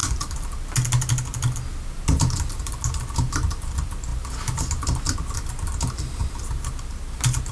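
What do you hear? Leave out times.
Typing on a computer keyboard: irregular keystrokes in runs.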